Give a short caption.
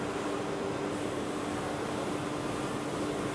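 Steady machinery noise in a woodworking machinery exhibition hall: an even rushing noise with a constant low hum running through it.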